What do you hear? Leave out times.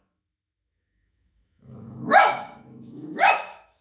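Shih Tzu barking in short groups.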